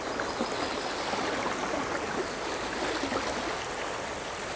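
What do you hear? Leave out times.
Steady running, bubbling water with no breaks.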